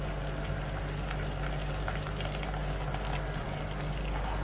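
A hand squishing and mixing thick yogurt marinade with spices and oil in a glass bowl: faint wet squelching with scattered small ticks, over a steady low hum.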